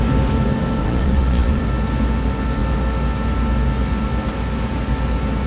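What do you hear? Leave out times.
Air hissing out of a tubeless motorcycle tire through its open valve stem with the valve core removed, with a thin steady whistle over the hiss.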